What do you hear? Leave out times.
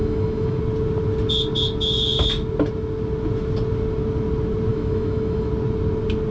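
Interior of an electric suburban train.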